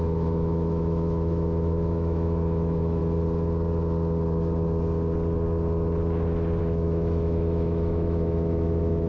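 Outboard motor of a PVC river boat running steadily under way, a loud, even engine drone at one unchanging pitch.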